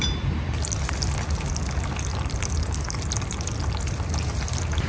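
Hot water pouring from a charcoal samovar's tap into a glass teapot. The pour starts about a second in, after a light clink.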